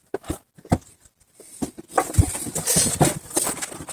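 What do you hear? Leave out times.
Rustling and handling noises with scattered light knocks from a person moving about at a table.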